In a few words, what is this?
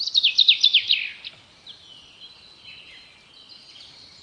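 bird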